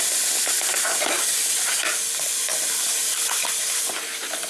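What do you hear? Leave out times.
Small paperboard toy box handled and opened by hand.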